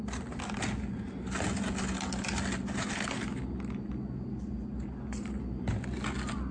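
Stiff plastic PP strapping bands of a woven basket rustling and clicking against each other as the basket is handled, in three short spells.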